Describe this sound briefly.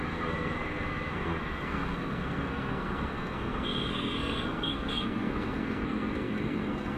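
Motorcycle engine running steadily while riding, mixed with road and wind noise.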